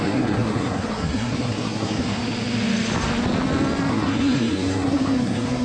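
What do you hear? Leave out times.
Small quadcopter drone's motors and propellers buzzing steadily while flying, the pitch shifting slightly as it manoeuvres.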